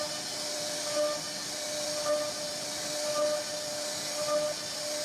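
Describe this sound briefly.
CNC router spindle cutting wood.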